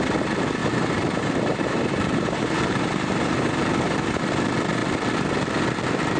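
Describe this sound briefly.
BSA 441 single-cylinder four-stroke motorcycle engine running steadily as the bike is ridden along the road, under a dense, even rush of wind and road noise.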